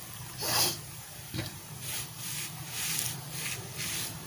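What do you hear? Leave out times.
Short dry scrapes and rubs as a hand presses and turns a stuffed paratha on a tawa, several in a row.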